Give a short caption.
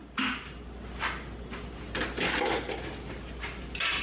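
Scattered clicks and knocks of plastic and metal kitchen parts being handled and set down on a stone countertop.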